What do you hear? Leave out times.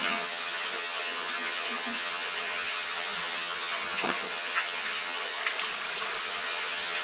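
Small forest stream running steadily, with a handful of short, sharp sounds scattered through the flow.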